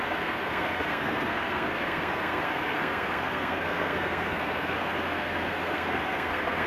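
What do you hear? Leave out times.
River water spilling over a low concrete weir and rushing through shallow rapids: a steady, unbroken rush of flowing water.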